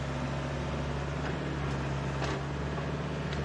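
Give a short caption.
Excavator diesel engine running steadily under hydraulic load while its bucket grabs and pulls logs and branches from a firewood pile, with repeated cracking, snapping and knocking of wood.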